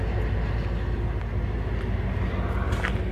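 Steady low rumble of outdoor background noise, with a faint click about three seconds in.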